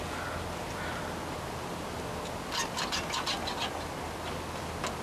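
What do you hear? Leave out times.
Pump-style suction cup being pumped onto window glass.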